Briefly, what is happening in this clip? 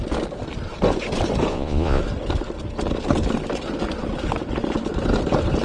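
Specialized Rockhopper hardtail mountain bike rolling downhill over rocky, gravelly singletrack: tyres crunching over loose stones, with many small knocks and rattles from the bike and a steady rumble of wind on the mounted camera's microphone.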